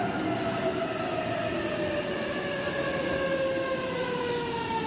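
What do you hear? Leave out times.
JR East E233 series electric train pulling into the platform and braking to a stop.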